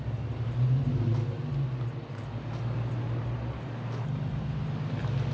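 Car under way, most likely the 2012 Infiniti G37 sedan with its 3.7-litre V6: a steady low engine drone mixed with road noise, swelling slightly near the end.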